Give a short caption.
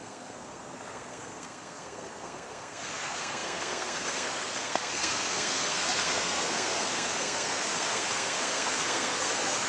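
Ocean surf breaking and washing up a beach: a steady rush of water that swells and eases in slow surges.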